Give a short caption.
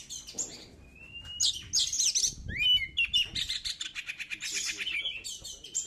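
Oriental magpie-robin singing loud, varied high whistles and rising slurred notes.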